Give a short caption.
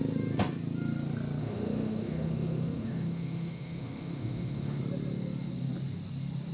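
Steady high-pitched drone of insects.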